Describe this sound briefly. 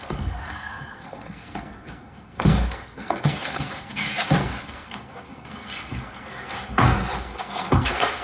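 Handling noise from unpacking a stand mixer: a foam packing insert scraping and knocking as it is pulled off the mixer's head and bowl, with bumps against the countertop.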